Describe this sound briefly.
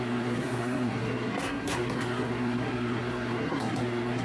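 Steady low mechanical hum from a kitchen appliance or fan.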